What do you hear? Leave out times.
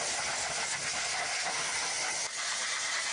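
High-pressure washer jet spraying water against a truck's tyre and wheel arch: a loud, steady hiss.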